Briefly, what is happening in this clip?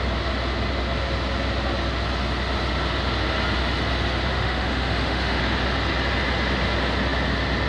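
Fire engine running steadily while it pumps water to a hose: a constant deep hum with a steady high whine over it.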